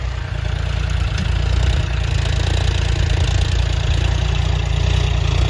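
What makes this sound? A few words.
tractor engine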